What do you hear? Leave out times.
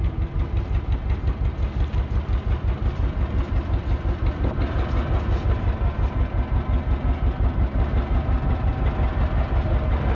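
John Deere two-cylinder tractor engine running with an even, regular putt-putt beat.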